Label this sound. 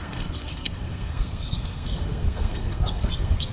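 animal call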